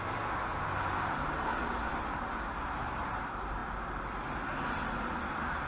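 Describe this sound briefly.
Steady road noise of a car cruising at highway speed, heard from inside the cabin: an even tyre hiss over a low rumble from the engine and road.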